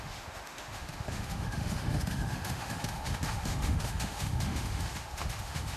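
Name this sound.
horse hooves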